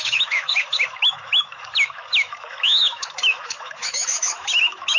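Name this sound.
thrush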